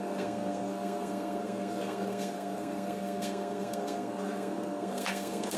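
Steady machine hum, like a small motor running, with a few faint ticks and one sharper click about five seconds in.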